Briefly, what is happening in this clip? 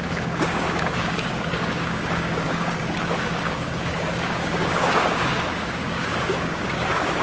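A cargo ship passing close, its bow wave rushing and splashing, with irregular louder slaps of water over a steady low engine hum.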